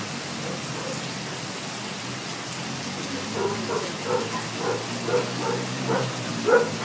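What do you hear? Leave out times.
Distant ATV engine revving up and down over steady heavy rain.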